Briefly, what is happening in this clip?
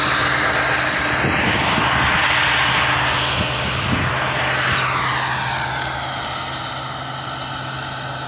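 Combine harvester's engine and threshing machinery running steadily while it cuts wheat, with a low drone under a broad rushing noise, growing fainter as the machine draws away.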